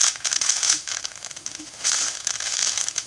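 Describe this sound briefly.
A 4x4x4 puzzle cube being turned by hand, its plastic layers clicking and scraping in runs of turns with brief pauses, as an edge-parity algorithm is worked through slowly.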